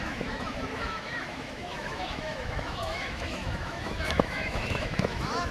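Many children's voices calling and shouting over one another during a school football match, with a sharp thud, typical of a ball being kicked, about four seconds in.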